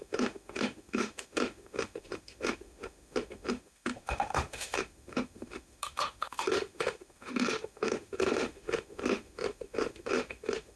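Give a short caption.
Chalk being bitten and chewed, close-miked at the mouth.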